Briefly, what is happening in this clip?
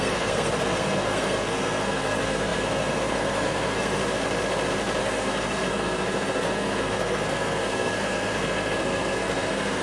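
Large bandsaw sawmill running steadily, its engine giving a constant, unchanging drone with several steady tones.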